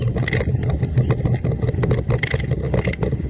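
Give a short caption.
Formula 1 tunnel boat's racing outboard engine running hard at speed.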